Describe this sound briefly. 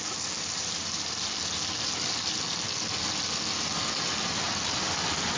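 Diced guanciale frying in its rendered fat in an aluminium pan, with a splash of wine cooking off: a steady sizzle with scattered crackles and a few sharper pops.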